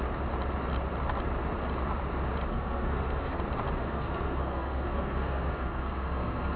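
Steady road and engine noise of a car cruising at highway speed, heard from inside the car through a dashcam microphone: a constant low rumble under an even hiss.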